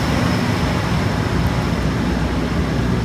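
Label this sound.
air conditioner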